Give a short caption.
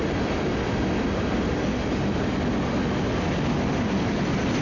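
Empty coal cars of a freight train rolling past: a steady rumble of steel wheels on rail.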